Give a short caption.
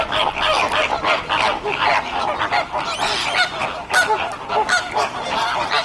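A flock of flamingos calling all together: a continuous, loud, goose-like honking and gabbling of many overlapping voices.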